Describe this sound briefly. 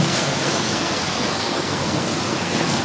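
Steady wind noise, an even hiss with no distinct events.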